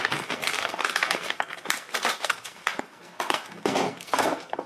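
Clear plastic blister packaging crinkling and crackling in a rapid run of sharp crackles as it is handled and pulled apart.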